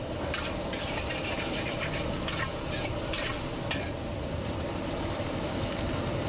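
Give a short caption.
Egg fried rice stir-frying in a wok over a gas burner: steady sizzling with the burner running underneath, and a metal ladle scraping and knocking against the wok several times.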